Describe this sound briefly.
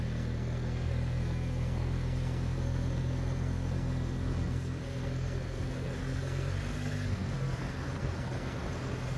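Side-by-side UTV engine running steadily as it drives along a dirt road, under constant wind and tyre noise.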